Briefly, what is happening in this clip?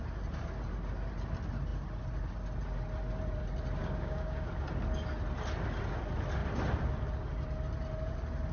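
Old grain truck's engine running, heard from inside its cab, with the truck heavily loaded with soybeans.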